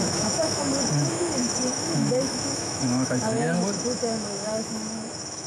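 Night insects chirring in steady, pulsing high trills, with faint murmured voices beneath; the whole sound fades out gradually toward the end.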